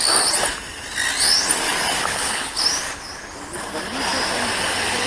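Electric motor and drivetrain of a 1/8-scale on-road RC car whining, rising sharply in pitch about three times in the first few seconds as the car accelerates, over a steady high hiss.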